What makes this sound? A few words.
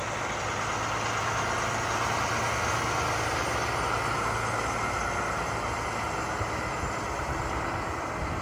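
truck engine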